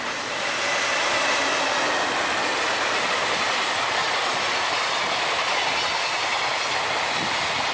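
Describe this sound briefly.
A JR limited-express electric train passes at speed.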